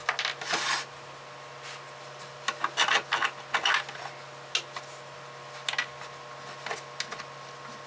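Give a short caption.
Small plastic clicks, taps and short scrapes of 3D-printed PLA and ABS brake-caliper parts being handled and their printed bolts turned by hand, with a few louder rattling scrapes, over a steady low hum.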